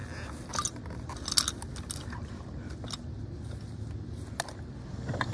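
A hand rustling through grass and handling small plastic toy pieces, making scattered light crunches and clicks, the loudest about one and a half seconds in.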